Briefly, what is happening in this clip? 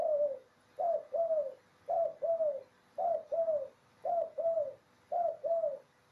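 Spotted dove cooing.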